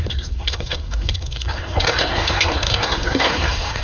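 Water splashing at the side of a boat as a hooked fish thrashes at the surface, with a run of sharp splashes starting about halfway through, over a steady low wind rumble.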